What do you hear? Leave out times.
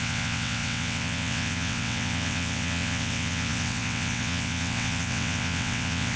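Small tractor engine running steadily as the tractor pulls an implement through soil.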